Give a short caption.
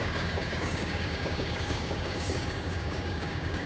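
Tank cars of a freight oil train rolling past close by: a steady rumble of steel wheels on rail, with scattered clicks and now and then a faint high wheel squeal.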